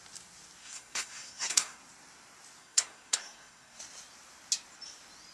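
Wood fire burning hard inside a homemade ammo-can tent stove, giving irregular sharp pops and cracks, about eight of them, over a low steady hiss. The stove is getting a hard burn-off fire to cure it before first use.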